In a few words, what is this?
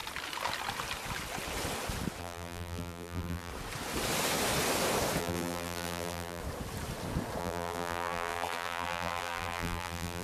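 sea waves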